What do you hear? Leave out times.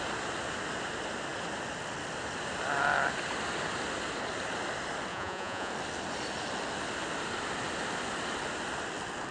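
Water rushing over a low-head river dam and churning below it: a steady roar of moving water.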